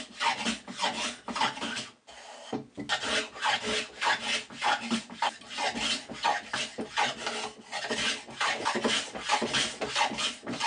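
Metal smoothing plane taking quick, short strokes along the edge of a wooden base piece held in a vise, a rapid run of shaving swishes with a brief pause about two seconds in. It is cleaning off tool marks.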